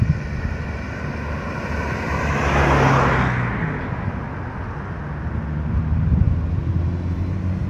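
A car passing close by: engine and tyre noise swell to a peak about two and a half seconds in, then fade, over a steady low hum of traffic.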